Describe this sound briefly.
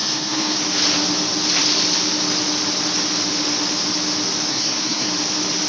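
Large lathe facing a steel flange.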